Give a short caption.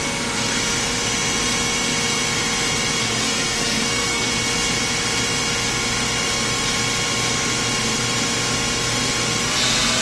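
Eurotech 420-SLL twin-spindle CNC lathe running: a steady whine of spindle and servo motors over a mechanical hum.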